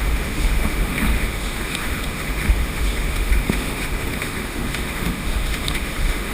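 Mountain bike rolling downhill on a rough lane: a low wind rumble on the microphone with tyre noise and scattered clicks and rattles from the bike.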